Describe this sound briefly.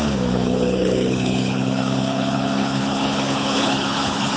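A motor vehicle's engine passes close by.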